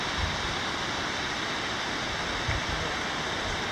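Steady outdoor rushing noise over the canyon, with a few brief low bumps of wind on the microphone, about half a second in and again near three seconds.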